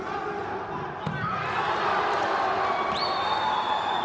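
Spectators in a sports hall cheering, swelling about one and a half seconds in. About three seconds in, a long whistle blast rises quickly and then holds steady: a judge's whistle stopping the bout to signal a score.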